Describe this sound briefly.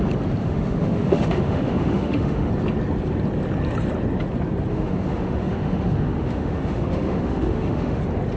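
Steady sound of wind on the microphone and small sea waves washing against the breakwater rocks, with a couple of faint clicks.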